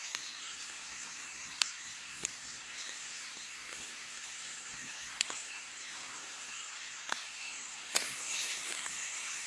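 Outdoor ambience: a steady high hiss with faint wavering chirps in it, broken by about six sharp clicks scattered through.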